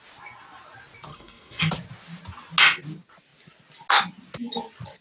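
A few sharp computer clicks, a mouse or keyboard, the loudest three about one and a half, two and a half and three and a half seconds in, with smaller ticks between.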